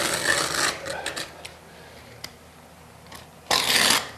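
Utility knife slicing through Schluter Kerdi waterproofing membrane laid in thinset: a cutting stroke for about the first second, a few light clicks, then a second, louder and shorter stroke near the end. He is cutting the membrane in the bench corner so that trapped air can escape and the joint can be sealed with Kerdi-Band.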